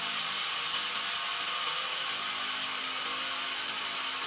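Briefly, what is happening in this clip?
Vertical band sawmill blade sawing through a pine log on its carriage: a steady, high, noisy sawing sound over a faint motor hum. The tone shifts a few times as the cut goes on.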